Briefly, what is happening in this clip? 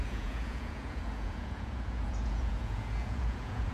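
Low rumble of road traffic going by, growing slightly louder.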